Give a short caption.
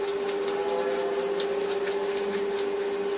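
Hands kneading soft, sticky yeast dough on a plastic tablecloth, butter being worked in: faint, irregular ticking and crackling as the dough is pressed and peeled off the surface.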